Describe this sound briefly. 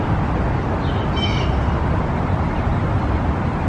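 Chickadee calling.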